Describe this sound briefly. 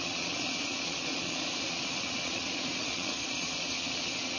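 Horizontal band sawmill running and cutting through a log on its trolley carriage.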